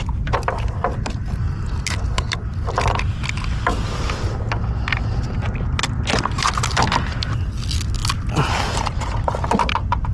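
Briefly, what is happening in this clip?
Scattered clicks, knocks and scrapes of fishing gear being handled on a plastic kayak deck while a bluefish is unhooked in a rubber landing net, over a steady low rumble.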